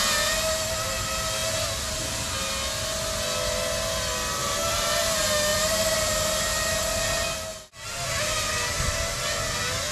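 Five-inch FPV quadcopter's brushless motors and propellers whining steadily in a low hover, the pitch wavering slightly. The sound drops out abruptly for a moment about seven and a half seconds in and then resumes, with a brief rise and fall in pitch near the end.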